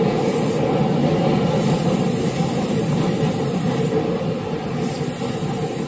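Onboard running noise of a refurbished Osaka Metro 66 series train under way: a steady rumble of wheels on rail, with a high hiss that comes and goes several times. The noise eases slightly near the end.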